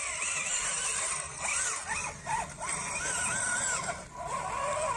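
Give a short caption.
Electric drive motors of a Bwine Q111 RC tracked crawler whining as it drives. The pitch rises and falls repeatedly as it speeds up and slows down.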